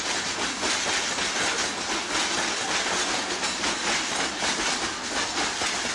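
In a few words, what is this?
freight train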